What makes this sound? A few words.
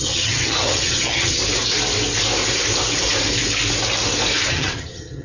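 water tap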